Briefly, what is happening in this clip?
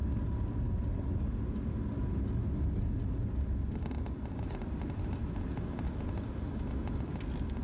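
A car driving, heard from inside the cabin: steady low engine and road rumble.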